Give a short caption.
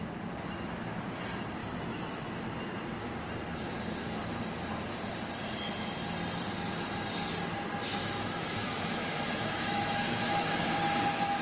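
NJ Transit multilevel commuter train pulling out of the station.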